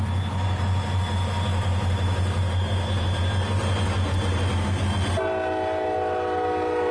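CSX diesel locomotive passing close, its engine giving a heavy, loud rumble with rail noise. About two-thirds of the way through, its multi-note air horn sounds a steady chord, held until just before the end.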